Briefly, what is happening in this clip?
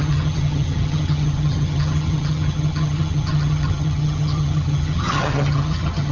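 Pickup truck engine running steadily at low revs as the lifted truck is driven down off a flatbed trailer, with several short knocks and clunks along the way.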